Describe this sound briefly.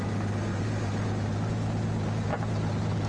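Steady low hum over an even hiss, with no change in level.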